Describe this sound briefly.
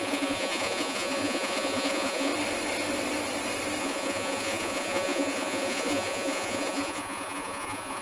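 Small metal lathe running steadily while turning a 60-degree point on a 20 mm silver steel bar, the tool fed in by hand on the compound slide.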